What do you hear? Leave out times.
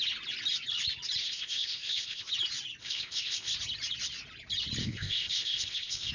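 A flock of budgerigars chattering and chirping continuously in a dense, busy warble. A few brief low thuds break in here and there.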